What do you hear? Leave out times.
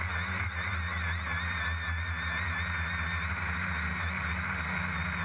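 Electric motor and propeller whine of an RC aircraft, heard from a camera on board: a steady high whine that wavers up and down in pitch as the throttle changes, over a low hum and rushing air.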